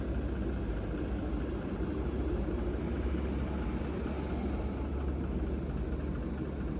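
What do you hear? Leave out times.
A heavy engine running steadily at an even speed, most likely the machine holding the chained leaf-spring pack, with a strong low hum.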